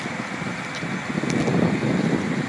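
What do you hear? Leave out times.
Diesel engine of a Caterpillar AP-650B asphalt paver idling, a steady low rumble that swells and eases unevenly.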